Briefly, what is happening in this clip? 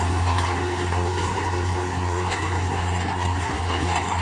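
Heavy diesel earthmoving machine running steadily: a deep constant engine drone with scattered clanks and clicks over it.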